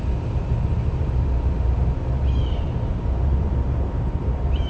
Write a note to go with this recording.
On World Listening Day 2018, Phonography Austin hosted a soundwalk along Shoal Creek, an urban waterway. I left my recorder, a Tascam DR-22 with a Rycote Windjammer, behind, hidden in a bush, about three feet off of the creekbed, in a location that has enough foliage to dampen some of the urban drone.